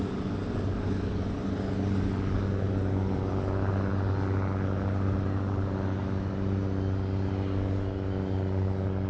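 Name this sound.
engine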